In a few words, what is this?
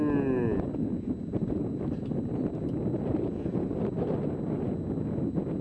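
calf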